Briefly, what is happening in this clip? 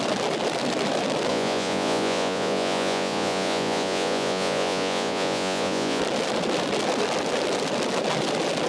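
Steady rush of wind and engine noise from aboard a helicopter in flight, unchanging in level throughout.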